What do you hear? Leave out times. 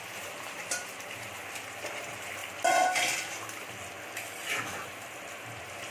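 Metal spatula knocking and scraping against a metal kadhai while fried fish pieces are turned in simmering curry gravy, over a steady low sizzle.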